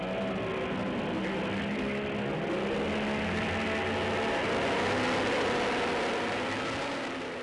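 The twin outboard engines of an Atlantic 21 rigid inflatable lifeboat running under way at speed, their pitch climbing slightly near the start and again about two and a half seconds in, over a steady hiss of water and spray.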